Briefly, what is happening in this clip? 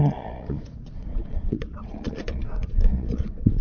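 Handling noise in a small fishing boat while a landed fish is dealt with: scattered clicks and knocks, over a low rumble of wind on the microphone.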